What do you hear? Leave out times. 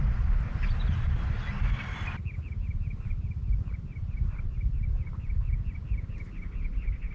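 Desert birds chirping over a steady low wind rumble.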